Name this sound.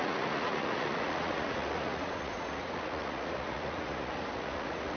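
river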